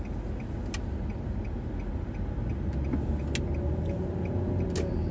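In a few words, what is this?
car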